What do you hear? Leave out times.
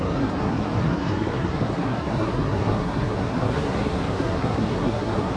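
Ocean surf breaking steadily on a rocky shore, with wind buffeting the microphone.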